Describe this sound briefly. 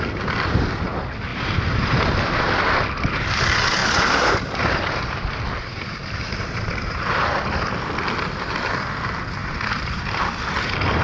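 Wind buffeting an action camera's microphone during a downhill ski run.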